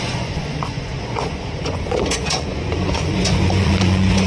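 Workshop background: a low steady hum that swells near the end, with scattered light clicks and taps.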